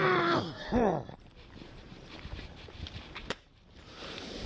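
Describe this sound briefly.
Indistinct voices of people talking and calling out.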